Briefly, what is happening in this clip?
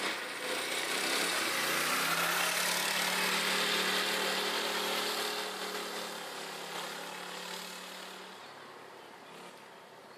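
Small engine of a motorized drift trike revving up and down through a corner, getting louder as it passes close by.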